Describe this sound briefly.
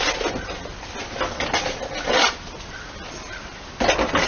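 A metal pan being pushed and scraped onto the bottom rack of a Masterbuilt electric smoker: a string of short, irregular sliding scrapes and knocks.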